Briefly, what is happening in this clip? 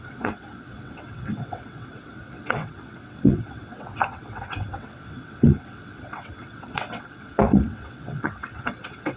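Wooden spoon stirring and mashing soft cooked apple and fruit pieces in a simmering stainless-steel pot: irregular soft knocks, scrapes and squishes of the spoon against the pot.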